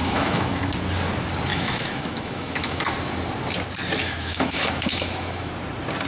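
Small sharp clicks and ticks of fingers and a tool working a metal A/C sealing washer, prying the rubber O-ring out of its centre. The clicks are sparse at first and come in a quick cluster about three and a half to four and a half seconds in.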